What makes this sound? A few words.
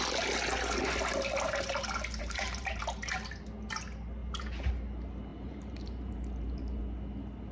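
pouring water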